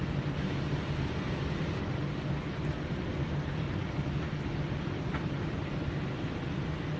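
Steady flight-deck noise of a Boeing 777 on final approach: a constant rush of air with a low drone from the engines, even throughout.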